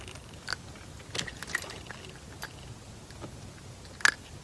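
A few faint, scattered clicks and taps, with one sharper click near the end, from handling fishing tackle and freshly caught white perch in a boat.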